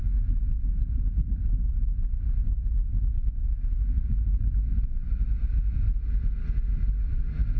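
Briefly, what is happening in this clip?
Steady road noise of a Jeep Patriot driving a dirt road: a deep, even rumble of engine and tyres on gravel, with wind on the microphone.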